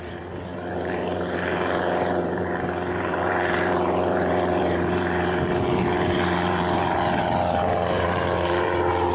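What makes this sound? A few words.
light aircraft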